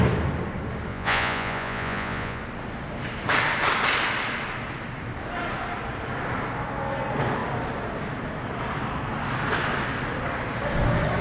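Ice hockey play on an indoor rink: skate blades scraping and carving on the ice, with a low thump right at the start and sharp, harsh scrapes of ice about one and three and a half seconds in.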